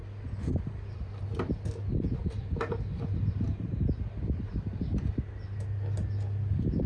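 Small plastic building bricks being handled and pressed together: irregular clicks and soft knocks over a steady low hum.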